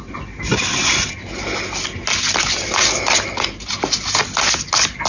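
A tarot deck being shuffled by hand: a soft rustle of cards about half a second in, then a run of quick, sharp card clicks that stops shortly before the end.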